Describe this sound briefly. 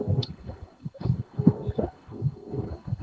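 Garbled, breaking-up video-call audio.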